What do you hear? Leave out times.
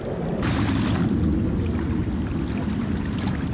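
Shallow lake water lapping and rippling, with wind on the microphone, as a continuous noise.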